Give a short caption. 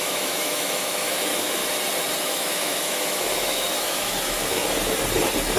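Electric hand mixer whipping heavy cream in a steel bowl, its motor and beaters giving a steady whine.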